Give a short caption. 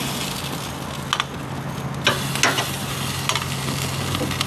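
Raw steaks sizzling as they are laid on a very hot grill grate, with several sharp clicks of the metal tongs against the grate.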